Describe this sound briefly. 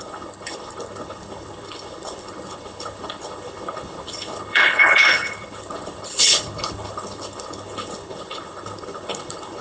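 Steady low hiss of water heating in an aluminium pressure cooker on a gas burner.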